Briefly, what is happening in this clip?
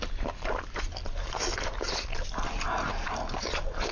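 Close-miked biting and chewing of a cooked octopus tentacle: a dense, irregular run of wet mouth clicks and smacks.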